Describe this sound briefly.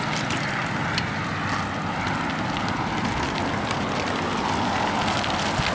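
Mountain bike tyres rolling and crunching over loose gravel and sand, a continuous rough noise that swells and eases as the bike moves along.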